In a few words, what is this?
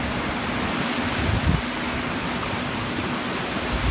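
floodwater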